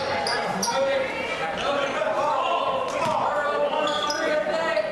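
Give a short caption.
A basketball dribbling and bouncing on a hardwood gym floor, with continuous crowd voices and shouting echoing around a large gym.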